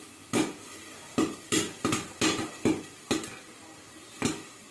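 Popcorn kernels popping one at a time in a covered kadai under a glass lid: about a dozen sharp, irregular pops, coming thick in the first three seconds and then spacing out. The popping is thinning as the batch nears done.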